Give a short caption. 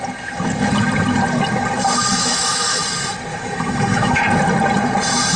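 Underwater sound.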